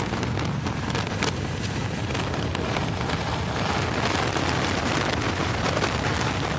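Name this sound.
wind noise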